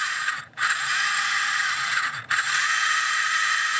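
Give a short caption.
ORCA Blitreme 3 brushless RC motor spinning under load through a 29-tooth pinion and spur gear, driven by a motor analyzer's automatic test run.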